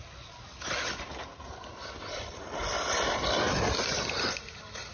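Off-road RC car driving past close by on a dirt track, its motor and tyres on loose dirt swelling up and fading, loudest about three and a half seconds in, after a briefer swell about a second in.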